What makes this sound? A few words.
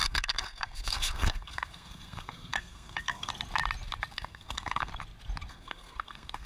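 footsteps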